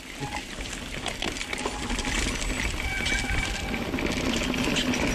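Mountain bike rolling over a rough dirt forest track, heard from the handlebars: tyre and frame noise with a low rumble, and many sharp clicks and rattling knocks from the bike. About halfway in, a steady high squeal joins in and grows louder near the end.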